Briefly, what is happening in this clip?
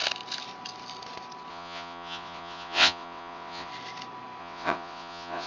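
Embroidery threads being lifted out of and pulled into the notches of a cardboard braiding disc: soft scratchy rustling of thread and cardboard, with four sharp clicks spread through it.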